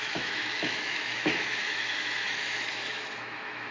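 Electric water pump running while water spurts from an open PPR ball valve at the end of the line, in knocks about twice a second at first, then steadier; the hiss of the spray falls away near the end.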